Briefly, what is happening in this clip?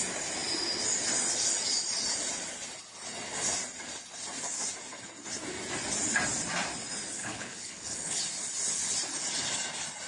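Container freight train passing close by at speed: steady loud rolling noise of steel wheels on the rails and wagons rattling, with a high hiss.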